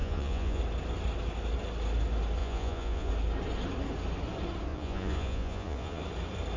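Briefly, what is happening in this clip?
River shuttle boat running.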